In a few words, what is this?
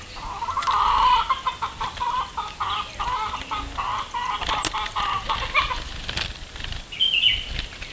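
chicken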